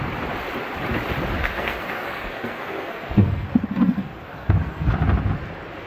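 Fast river water rushing over rocks, with wind buffeting the microphone. Gusty low thumps come in about three and a half to five and a half seconds in.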